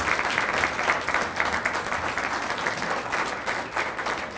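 Audience applauding: many people clapping together.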